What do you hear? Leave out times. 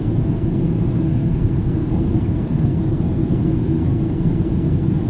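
Steady low drone inside the cabin of a Boeing 777-300ER in flight: engine and airflow noise, with a steady hum running through it.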